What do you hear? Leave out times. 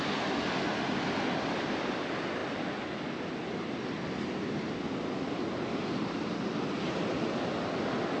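Ocean surf rushing steadily, mixed with wind noise, swelling now and then.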